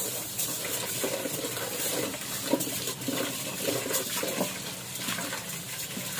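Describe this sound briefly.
Water from a tap running into a metal pot as uncooked rice is washed in it by hand.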